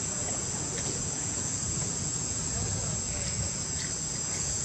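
Insects droning steadily in a high, unbroken buzz, over a low rumble.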